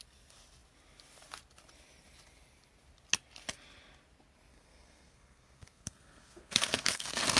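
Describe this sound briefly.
Light plastic clicks and taps of a trading card being handled in a clear plastic sleeve and holder.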